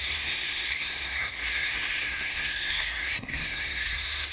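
Fireworks castillo burning: its spinning pyrotechnic wheels give a steady loud hiss with many overlapping whistles falling in pitch, over a low rumble. A couple of sharp pops cut through.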